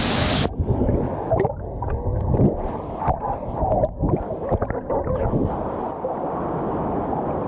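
Waterfall pouring into a pool, loud and hissing for the first moment, then muffled as the camera goes underwater under half a second in: a dull rushing churn with bubbles crackling and popping.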